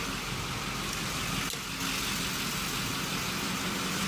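Duramax V8 diesel idling steadily while it runs a DEF (reductant fluid) quality self-test, with one sharp click a little under two seconds in.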